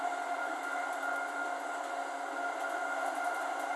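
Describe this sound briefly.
E231 series 0 commuter train running at speed, heard from inside the carriage: a steady whine over the even running noise of the wheels on the rails.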